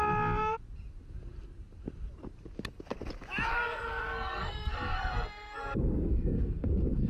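Two long drawn-out shouts from cricketers, each rising then held: one at the start, lasting about a second, and another about three and a half seconds in, lasting some two seconds. A few sharp knocks fall between them.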